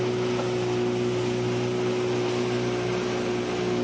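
Outboard motor of a small speedboat running at a steady cruising speed, heard from aboard, with a constant hum and the rush of water and wind over it.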